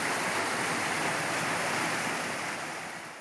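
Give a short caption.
Water from a small rocky waterfall cascading down over boulders into a stream pool, a steady rushing.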